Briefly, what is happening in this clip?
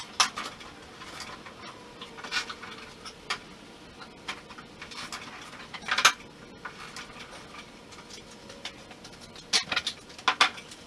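Irregular light knocks, taps and clicks of thin plywood boat panels and hand tools being handled and fitted by hand, with a few sharper knocks standing out.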